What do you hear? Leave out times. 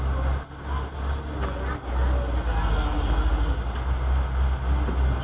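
A vehicle engine idling: a steady low rumble that runs without a break.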